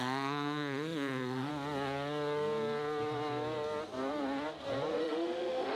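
Dirt bike engine revving hard under heavy throttle on a steep climb, its pitch repeatedly rising and falling, with brief drops about four and four and a half seconds in.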